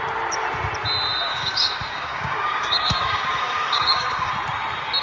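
Volleyballs being struck and bouncing on indoor sport courts, a few sharp knocks over a steady chatter of players and spectators in a big echoing hall. Short high-pitched tones come and go several times.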